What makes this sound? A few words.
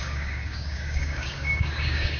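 animal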